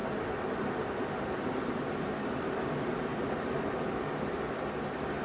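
Steady whooshing background noise with no distinct events, like a fan or air-handling noise in a room.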